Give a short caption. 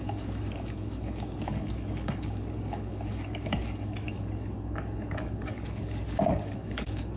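Scattered clicks and knocks of the trolling motor's housing parts and through-bolts being handled and fitted, with a nut driver clinking on the bolt heads.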